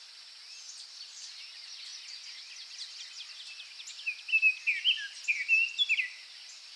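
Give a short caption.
Forest ambience: a steady high-pitched insect drone under songbirds calling in short runs of falling chirps.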